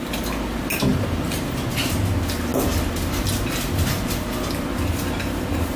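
Metal forks clinking and scraping on plates and a salad bowl during a meal: a few light, scattered clicks, the sharpest about two and a half seconds in.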